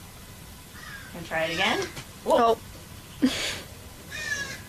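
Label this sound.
marmoset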